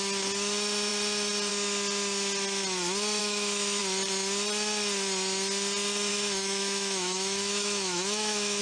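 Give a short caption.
Cook's 3238 hydraulic band sawmill running with the mill left on, a steady pitched hum.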